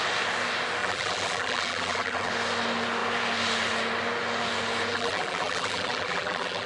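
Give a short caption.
Diesel engines of heavy earthmoving machinery, an articulated dump truck and a tracked excavator, running steadily under load.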